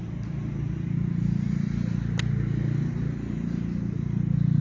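A low, steady motor hum that grows a little louder after about a second, with one sharp click about two and a half seconds in.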